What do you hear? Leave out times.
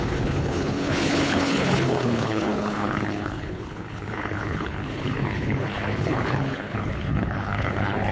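Engine and propeller of a radio-controlled scale model Cessna Bird Dog in a low flypast.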